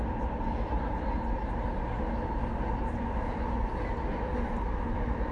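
Rinkai Line commuter train running between stations, heard from inside the carriage: a steady rumble of wheels on rails under an even, pitched hum.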